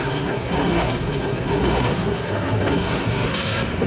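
Low steady background rumble with a faint haze. About three seconds in comes one short, high ringing tone.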